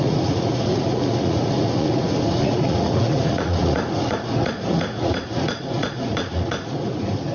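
Hand hammer striking a hot knife blank on a post anvil: about ten blows at roughly three a second, starting about three seconds in, each with a short metallic ring. A steady rushing noise runs underneath.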